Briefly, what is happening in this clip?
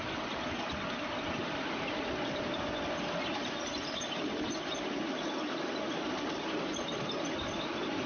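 Miniature railway train running, heard from on board the carriage: a steady rumble and clatter of wheels on the rails, with a faint thin whine now and then.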